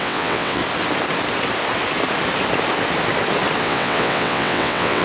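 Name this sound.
rain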